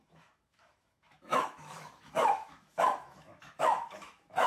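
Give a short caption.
Several dogs play-fighting, barking sharply with growling between barks.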